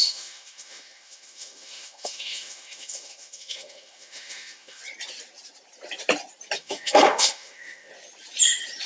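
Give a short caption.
Scattered rustling and crackling in dry leaf litter, with a few sharp knocks.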